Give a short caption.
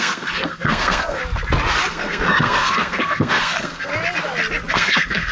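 A flock of farmyard poultry calling as feed is scattered for them: many short calls overlapping one another throughout.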